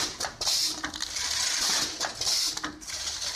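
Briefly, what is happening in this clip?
Vertical bag-packing machine running.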